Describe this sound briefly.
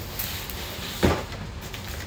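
Cardboard boxes being handled and slid apart on a concrete floor: scraping and shifting of cardboard.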